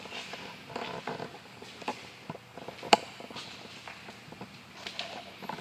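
Footsteps and light scuffs on a concrete floor at an irregular pace, with one sharp click about two and a half seconds in, over a faint steady low hum.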